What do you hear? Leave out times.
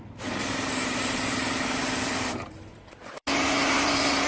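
Speed Clean CoilJet battery-powered pressure washer spraying: a steady hiss of water jetting onto plastic, with the pump motor humming under it, as dirt and coil cleaner are rinsed off a mini-split's vane and panel.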